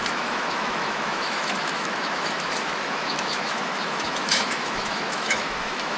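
Steady outdoor hiss with scattered light taps and a few faint, short high bird chirps, as a Steller's jay flutters in near the start and stands on a wooden deck railing beside a seed feeder.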